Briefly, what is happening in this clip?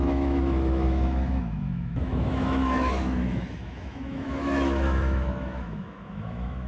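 Polaris RZR side-by-side's engine revving hard as it drives on loose sand.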